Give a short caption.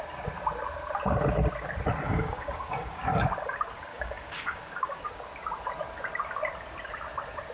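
Stream water trickling and gurgling over a pebbly bed in a steady patter of small splashes.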